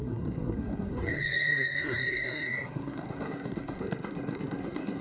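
Motor scooter running, with a high, steady brake squeal starting about a second in and lasting about a second and a half as the scooter slows for a stop.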